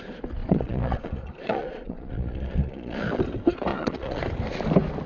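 2020 Specialized Fuse hardtail mountain bike rolling over a rough dirt trail: tyre noise on the ground, with frequent irregular knocks and rattles from the bike.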